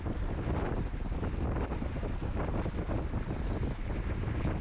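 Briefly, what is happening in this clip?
Steady wind buffeting the microphone of a camera on a track bicycle riding round a velodrome in a group.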